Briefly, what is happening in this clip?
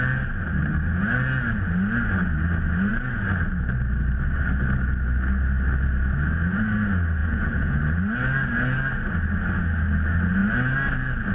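Polaris Edge XC SP snowmobile's two-stroke twin, big-bored to 860cc with an SLP single exhaust, running at a steady speed.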